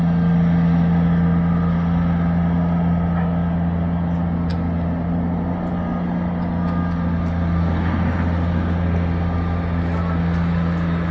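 Car engine and road noise heard from inside the cabin: a steady low drone that holds one pitch, over an even hiss.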